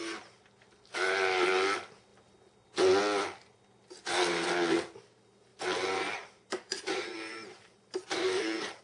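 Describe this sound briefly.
Handheld stick (immersion) blender puréeing boiled cauliflower in a stainless steel saucepan.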